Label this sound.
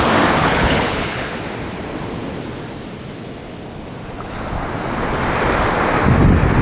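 ocean waves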